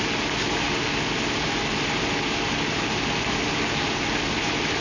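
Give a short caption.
Chicken karaage deep-frying in a pan of hot oil: a steady sizzling hiss with scattered pops and crackles.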